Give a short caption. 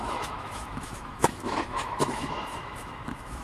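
Tennis rally on a clay court.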